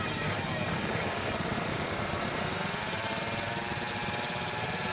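Two-stroke underbone drag bike engine revving hard at the start line. A sharp rev rises and falls right at the start, then the engine is held high with its pitch wavering and slowly climbing.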